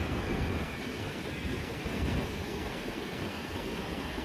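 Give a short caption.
Atlantic surf breaking and washing around a concrete jetty and up a sandy beach, with wind on the microphone. It is a steady rush that swells and falls with each wave.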